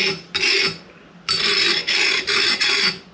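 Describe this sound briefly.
Hardened steel screwdriver tip rubbed back and forth on a flat metal file, about seven short scraping strokes. The file skates across the hardened tip instead of biting: a file test showing the tip is hard.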